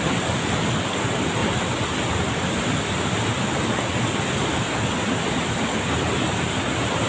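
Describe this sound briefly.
Waterfall pouring into a rocky pool: a steady, even rush of falling water.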